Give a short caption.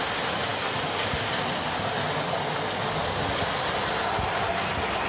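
Lionel model train, hauled by a Santa Fe locomotive, rolling along three-rail track close by: a steady running noise of wheels on the rails and the electric motor.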